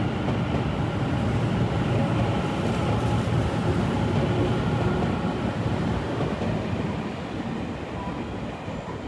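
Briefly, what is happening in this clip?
Tobu 9000 series electric train running, heard from on board.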